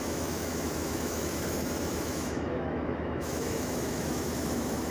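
BMW M50 inline-six engine running steadily at idle, with a strong even hiss over a low steady hum.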